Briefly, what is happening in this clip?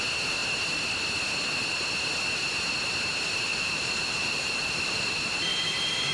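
F-15E Strike Eagle jet engines running on the ground: a steady high-pitched whine over a hiss.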